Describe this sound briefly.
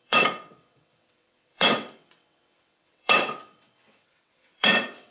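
Hammer blows on a red-hot steel disc lying on a swage block, dishing it into a cup.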